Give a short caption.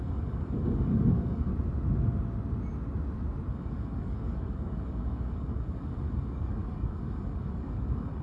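Steady low rumble of a Shinkansen train, as heard inside the passenger cabin.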